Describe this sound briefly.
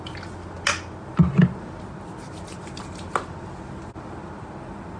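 Skincare bottles and tubes set down one by one on a hard tabletop, giving several sharp knocks, with brief scuffing and handling sounds between them.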